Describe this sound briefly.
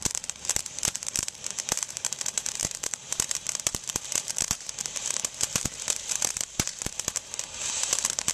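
Small consumer firework fountain burning.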